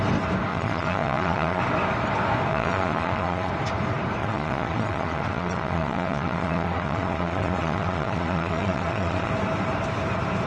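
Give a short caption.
Steady running noise of a passenger train heard from inside the locomotive cab.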